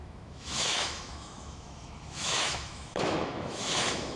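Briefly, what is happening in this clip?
Consumer 1.3G firework rockets fired one after another. More than a dozen short whooshes rise and fade, with sharp cracks from the bursts between them.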